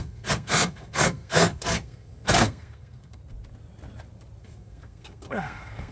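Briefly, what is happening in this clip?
A quick run of about eight loud knocks: the heavy sunroof assembly banging against the Jeep Grand Cherokee ZJ's roof opening as it is pushed up into place.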